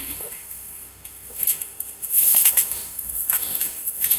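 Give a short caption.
Scattered clicks, knocks and scrapes as a PVC drain pipe is worked into a rubber coupling with metal clamp bands.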